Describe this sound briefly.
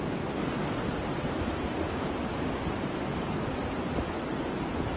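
Ocean surf mixed with rain and wind, a steady, even hiss with no single wave standing out.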